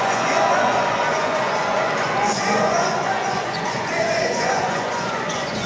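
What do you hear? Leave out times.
Indoor arena ambience: a basketball bouncing on the hardwood court over a continuous murmur of crowd voices.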